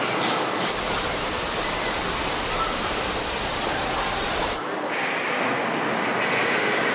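Steady machinery noise of a car-body assembly line with industrial robots, a hiss and hum without a clear rhythm. The noise turns louder and brighter, starting and stopping abruptly, between about a half and four and a half seconds in.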